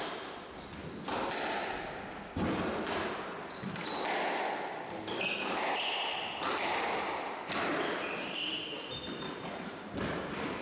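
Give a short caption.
Squash rally: repeated sharp smacks of the ball off the rackets and court walls at an irregular pace, with short high squeaks of shoes on the wooden floor.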